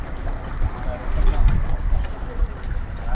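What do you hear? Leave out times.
Wind buffeting the microphone: a loud, uneven low rumble that rises and falls throughout, with faint voices in the background.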